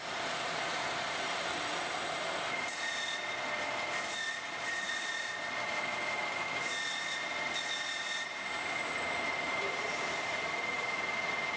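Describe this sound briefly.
Robotic belt grinding and polishing machines running, with a steady high whine over a hiss as brass faucet parts are pressed against the abrasive belts and buffing wheels.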